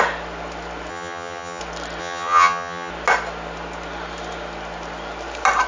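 A metal spoon scraping and tapping against an enamel bowl as it cuts through a thick mash of potato and tuna: a few faint, sparse clicks, the sharpest a little past two and a half seconds in, over a low steady hum.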